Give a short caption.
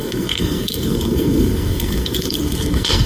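Metal hand-held garlic press crushing garlic cloves: squishing and crunching, with a few sharp clicks.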